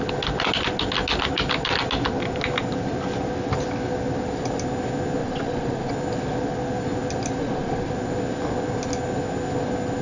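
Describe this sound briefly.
Typing on a computer keyboard.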